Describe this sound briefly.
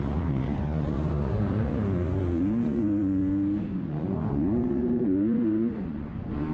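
KTM motocross bike engine revving hard on a supercross track. Its pitch rises and falls over and over with throttle and gear changes, and other dirt bikes can be heard close by.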